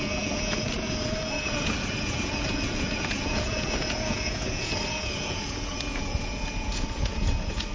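Homcom children's battery-powered ride-on car driving over a rough bark-and-gravel path: a steady electric motor whine over the rumble of its wheels, with a few knocks from bumps about seven seconds in.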